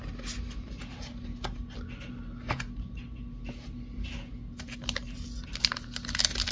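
Trading cards handled and laid down with light clicks, then the foil wrapper of a Pokémon booster pack crinkling as it is picked up and worked in the hands. The crinkling grows denser and louder over the last couple of seconds.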